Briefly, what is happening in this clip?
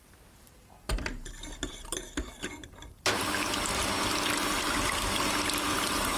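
A few clinks and knocks.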